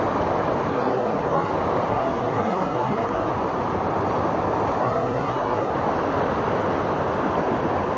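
River water rushing steadily over a shallow, turbulent stretch of current.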